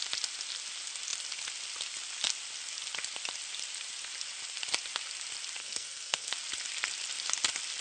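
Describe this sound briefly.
An egg frying in a pan: a steady sizzle, thick with small crackles and pops.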